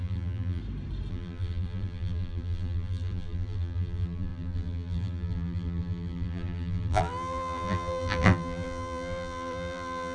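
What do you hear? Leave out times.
Electric-hydraulic trailer tongue jack's pump motor running with a steady whine as it lifts the dump trailer's coupler off the hitch ball.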